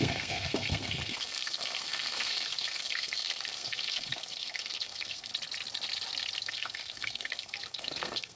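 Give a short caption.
A pestle pounding chilies and garlic in a wooden mortar.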